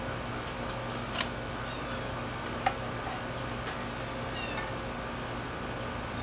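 Tongue jack of a log splitter being cranked to level the machine: two sharp metal clicks about a second and a half apart, over a steady mechanical hum and a few faint high chirps.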